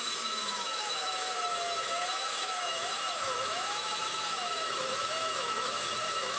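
Die grinder spinning a carbide burr into the exhaust port of a big-block Chevy aluminium cylinder head: a steady high whine and hiss whose pitch sags and wavers as the burr bites into the port roof. It cuts off at the end.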